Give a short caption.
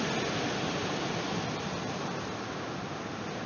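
Rough surf breaking and washing up over a pebble beach: a steady, loud rush of water.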